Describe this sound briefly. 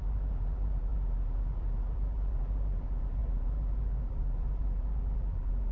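MAN TGX semi truck's diesel engine and tyre/road noise while driving, a steady low drone.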